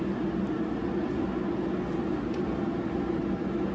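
A steady mechanical hum with fan-like rushing noise, unchanging throughout.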